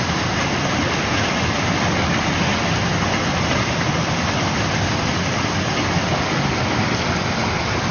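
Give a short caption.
Small creek flowing over rocks: a steady, even rushing noise that holds constant throughout.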